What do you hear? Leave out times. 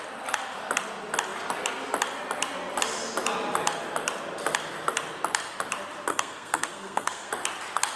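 Table tennis ball clicking against bats and the table during rallies: a quick, irregular series of sharp clicks.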